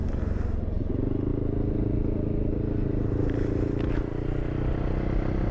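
Honda Forza 300 scooter's single-cylinder engine running at a steady cruise through an aftermarket exhaust taken from a Honda 500X, with low wind rumble on the microphone. A steady engine tone comes in about half a second in and eases off a little after three and a half seconds in.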